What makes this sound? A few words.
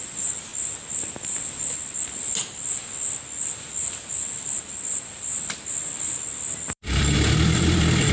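pickup engine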